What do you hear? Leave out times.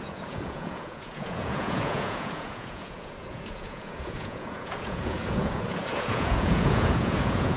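Small harbour waves breaking and washing up the beach in three surges, with wind buffeting the microphone.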